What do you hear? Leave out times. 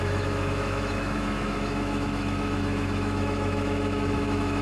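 Diesel engine of a CAT M316D wheeled excavator idling steadily.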